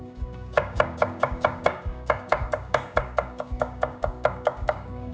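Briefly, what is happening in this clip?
Chef's knife cutting peeled pear into thin matchsticks on a wooden cutting board: one cut.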